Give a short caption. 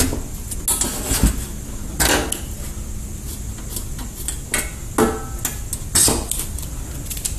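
LED TV backlight strips being pried and pulled off the sheet-metal back panel: irregular clicks, scrapes and light clattering of the strips against the metal, several sharp snaps among them.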